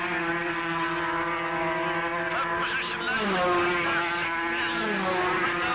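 Racing motorcycle engines running hard at high revs as the bikes approach along the road, a steady engine note that drops in pitch twice.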